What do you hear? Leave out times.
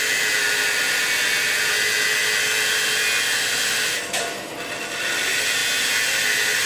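Band saw running and cutting a curve through a thick mahogany block, a steady machine hum under the noise of the blade in the wood.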